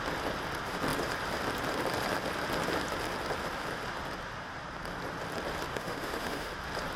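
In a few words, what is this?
rain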